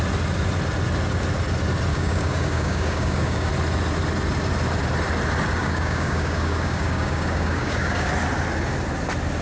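2018 GMC Acadia's engine idling, a steady low hum. A single sharp click near the end.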